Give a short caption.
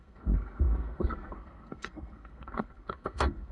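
Kayak paddle strokes splashing and water sloshing against the hull of a Pelican kayak.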